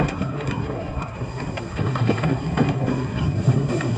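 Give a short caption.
Narrow-gauge Bagnall steam locomotive running, heard from its footplate: a steady low rumble with rattling and clicking from the engine and wheels on the track.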